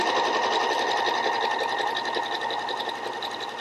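Elna Excellence 680+ computerized sewing machine, with its full rotary hook and top drop-in bobbin, sewing a zigzag stitch: a rapid, even stitching rattle over a steady high motor whine, quiet and smooth, easing a little toward the end.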